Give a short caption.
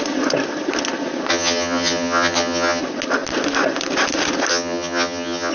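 Small side cutters snipping through the plastic wheel arch of a model car body: a series of faint sharp clicks.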